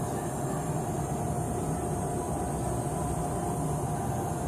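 Amada Vipros 255 CNC turret punch press running: a steady machine noise with a constant mid-pitched whine and a high hiss, and no separate strikes.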